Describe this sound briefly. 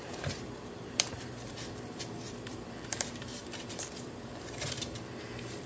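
Hands flexing and pulling at a silicone resin mold to free a cured resin heart: soft rubbing and creaking of the silicone with a few light knocks and clicks.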